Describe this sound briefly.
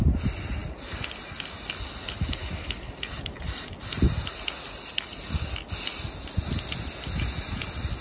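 Aerosol spray paint can hissing in long sprays, broken by short pauses.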